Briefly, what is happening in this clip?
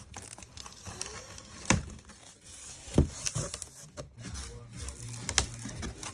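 Packing tape being pulled and torn off a cardboard box.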